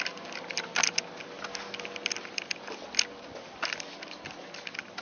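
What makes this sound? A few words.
camera handling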